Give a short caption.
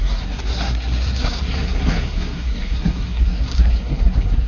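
Cabin noise of a vehicle driving over a rough dirt track.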